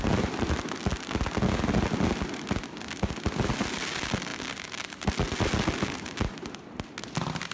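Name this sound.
firecracker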